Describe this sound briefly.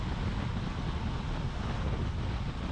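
Heavy wind buffeting an action camera's microphone at downhill speed, a steady deep rumble over the hiss of longboard wheels rolling on asphalt.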